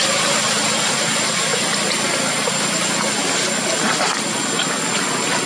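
Steady background noise with a low, steady hum, with a few faint clicks.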